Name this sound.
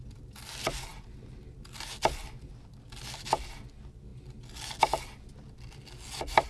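knife cutting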